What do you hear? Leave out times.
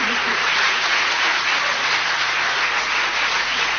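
Audience applauding.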